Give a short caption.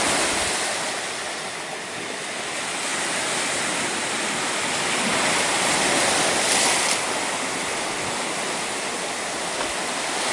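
Small sea waves breaking and washing up on a sandy beach.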